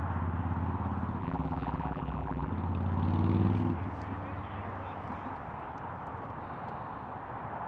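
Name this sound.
engine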